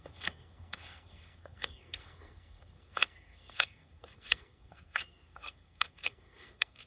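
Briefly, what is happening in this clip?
Folding knife blade carving a forked wooden stick.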